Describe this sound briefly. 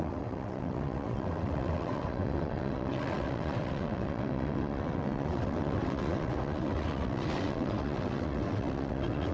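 Freight train tank cars rolling past at close range: a steady rumble of steel wheels on the rails, with a few brief sharper sounds mixed in.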